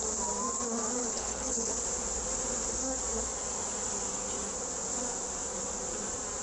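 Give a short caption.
Honeybees buzzing steadily around an opened wooden hive, with individual bees flying close by. A few sharp knocks from the hive being handled cut through.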